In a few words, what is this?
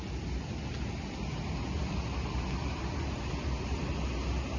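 rushing noise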